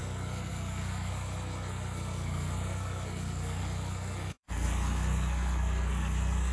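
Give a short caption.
Lincoln engine-driven welder's engine running steadily under welding load.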